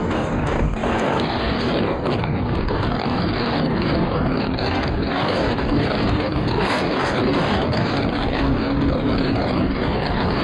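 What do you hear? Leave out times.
Sprint car engine heard from on board while racing on a dirt track, running hard with its pitch wavering up and down, under heavy wind buffeting on the microphone. Loud and constant throughout.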